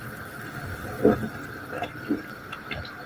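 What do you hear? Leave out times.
A saucepan of water simmering on the heat.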